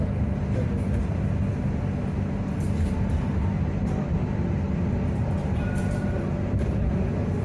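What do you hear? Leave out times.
Edinburgh tram's traction motors and running gear heard from inside the passenger saloon while it moves: a steady low hum and rumble with a few light knocks and rattles.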